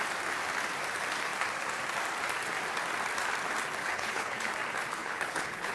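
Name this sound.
applause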